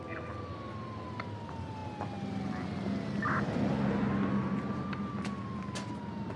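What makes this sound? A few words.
siren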